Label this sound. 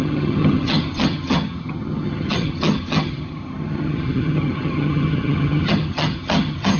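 hammer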